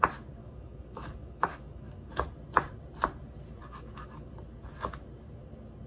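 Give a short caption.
Large kitchen knife chopping pineapple peel and core scraps on a plastic cutting board.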